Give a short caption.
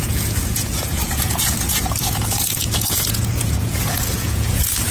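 Sika deer biting and chewing long green leaves held out by hand, a run of crisp, irregular crunches close to the microphone over a low steady hum.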